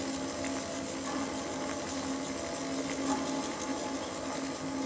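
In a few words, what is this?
reed drone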